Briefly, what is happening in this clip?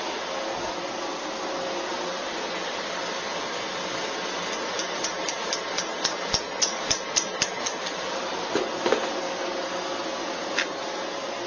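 Refrigerant recovery machine running steadily, pulling refrigerant out of the refrigerator's sealed system.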